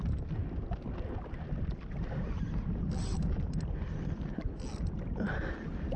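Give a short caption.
Wind buffeting the microphone over small waves slapping a kayak's hull.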